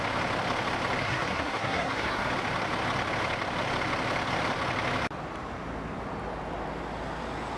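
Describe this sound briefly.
Idling fire apparatus and ambulance engines running close by: a steady rumble with a hum.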